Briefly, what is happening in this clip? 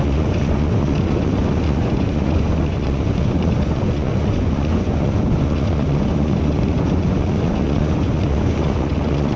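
Steady road and wind noise from a car cruising at highway speed: tyre roar on the asphalt, with wind rushing over the microphone.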